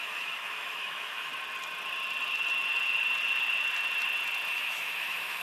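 HO scale model diesel locomotives running slowly on the layout, with a steady high electric-motor and gear whine over the hiss of wheels rolling on the rails. The whine swells louder for a couple of seconds, from about two seconds in, as the locomotives pass close.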